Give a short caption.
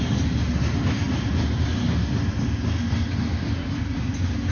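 Loaded coal hopper cars of a CSX freight train rolling past: a steady heavy rumble of steel wheels on rail.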